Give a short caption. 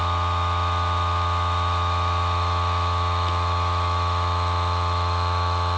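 FoodSaver vacuum sealer's pump running with a steady, a little noisy hum as it draws the air out of a bag of raw chicken.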